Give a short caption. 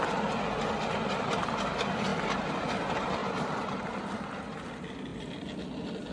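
Wheels of a 5-inch gauge miniature train running along the rails, a steady rolling noise with scattered light clicks.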